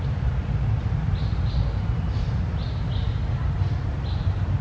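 Short, high chirps recurring irregularly, several a second apart to under half a second, over a steady low rumble.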